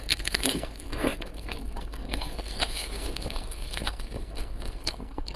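Close-up crunching and chewing of a crispy fried food with a flaky crust: a bite early on, then many sharp crackles as it is chewed.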